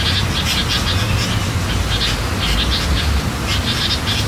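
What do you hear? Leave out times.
Animal calls.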